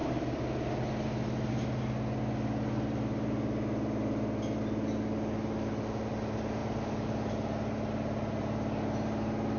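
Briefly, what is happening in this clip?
MAXIS automatic carpet washing machine running, its row of disc brushes working over a carpet: a steady motor hum with light ticks now and then.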